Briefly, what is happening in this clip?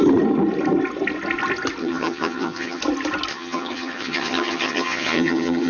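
Toilet flushing.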